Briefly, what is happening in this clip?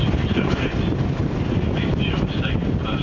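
British Rail Class 121 "bubble car" diesel railcar running along the line, heard from an open window onboard: diesel engine, wheels on the rails and rushing air.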